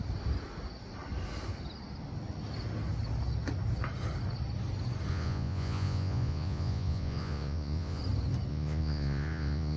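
Crickets chirping faintly and steadily over a low rumble, with a single faint click about three and a half seconds in.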